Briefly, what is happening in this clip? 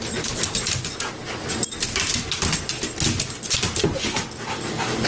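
Dogs scrambling after a laser dot on a hardwood floor: their nails click and skitter in quick, uneven runs.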